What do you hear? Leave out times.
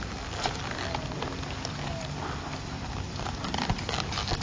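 American Paint Horse gelding moving under a rider on a sand arena: irregular hoofbeats and light clicks.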